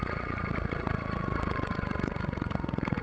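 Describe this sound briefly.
Onboard sound of a radio-controlled model plane in flight: wind rushing and buffeting over the microphone.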